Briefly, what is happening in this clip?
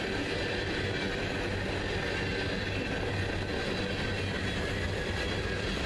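Manifest freight train's tank cars and boxcars rolling past close by: a steady rumble of steel wheels on the rails, with a thin steady ringing from the wheels above it.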